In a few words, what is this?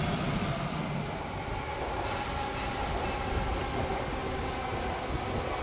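bus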